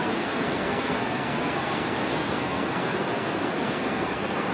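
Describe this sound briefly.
Steady, unbroken noise of ocean surf breaking on a sandy beach.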